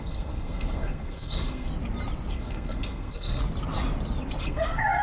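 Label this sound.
chicken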